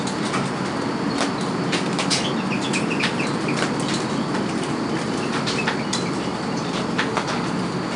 Blackland, Austin, TX, USA - 4 AM Drizzle
Recorded with a pair of DPA 4060s and a Marantz PMD 661.